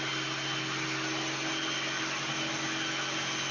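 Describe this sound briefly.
Electric jigsaw running steadily as it cuts a round speaker hole in the wooden top of a speaker box, with a high whine over the motor.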